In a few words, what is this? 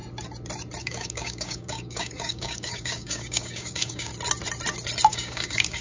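whisk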